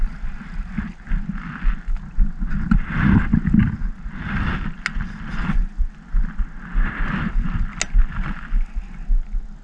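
Baitcasting fishing reel being worked by hand: its gears whir in uneven stretches as line is cranked, with two sharp clicks, one about four and a half seconds in and one about seven and a half seconds in.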